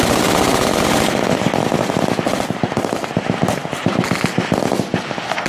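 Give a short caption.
Many machine guns firing at once.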